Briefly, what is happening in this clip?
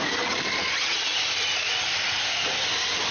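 Radio-controlled electric short-course trucks running on a dirt track: a high motor and gear whine that rises and falls with the throttle over a steady hissing rush, with a few brief knocks.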